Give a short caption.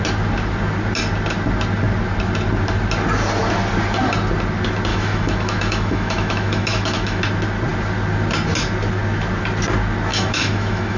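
Irregular sharp clicks and knocks of a rolling pin on a stone countertop as fondant is rolled out thin, over a steady low hum.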